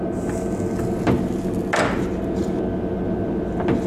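Steady low background hum with a few sharp clicks and taps from tools handled on a power supply circuit board during soldering; the loudest click comes about two seconds in.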